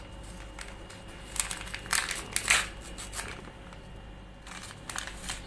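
Wire whisk stirring thick cake batter in a plastic bowl, making soft, irregular swishes and scrapes.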